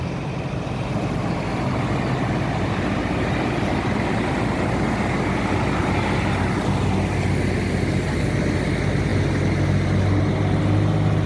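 Heavy vehicle engines running steadily over a rumbling noise, with a low engine hum that grows louder near the end.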